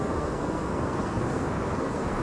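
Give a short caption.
Ocean surf washing steadily on the beach, with wind rushing over the microphone; a few brief surges of louder hiss stand out.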